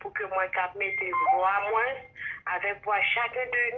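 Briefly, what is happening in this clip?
A person speaking almost without pause, with two short breaks. The voice sounds thin and narrow, like speech heard over a telephone line.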